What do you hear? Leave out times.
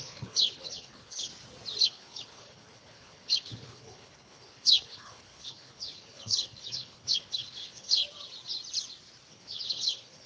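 Small birds chirping.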